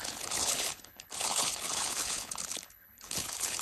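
Clear zip-top plastic bag of loose plastic action figures crinkling as it is handled and squeezed. The rustle comes in three stretches, with short pauses about a second in and near three seconds.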